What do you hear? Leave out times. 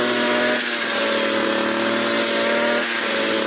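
Dolmar MS 3202 petrol brush cutter running while cutting tall dry grass.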